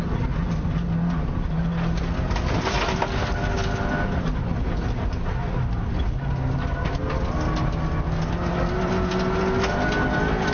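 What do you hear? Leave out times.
Vauxhall Corsa 1600 rally car's 1.6-litre engine at full effort, heard from inside the cabin, its pitch climbing and dropping with gear changes and lifts of the throttle over the noise of the tyres on gravel.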